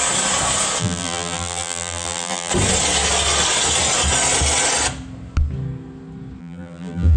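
Compressed-air cavity-wax spray gun hissing steadily as rust-proofing wax is blown through a flexible wand into a door cavity. It cuts off suddenly about four and a half seconds in, followed by two knocks.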